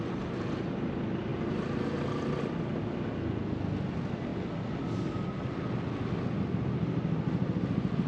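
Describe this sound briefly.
Motorbike engine running steadily at low speed while riding, mixed with road and street traffic noise.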